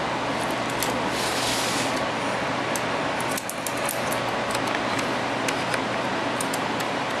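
Small metallic clicks and clinks of a watch's metal link bracelet and case being picked up and handled, with a quick run of louder clicks a few seconds in, over a steady background hiss.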